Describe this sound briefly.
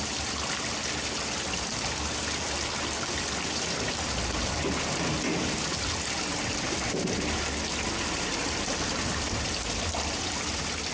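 Tiered stone fountain splashing steadily as its jets and overflow streams fall into the basin, with a few short louder sounds spread through it.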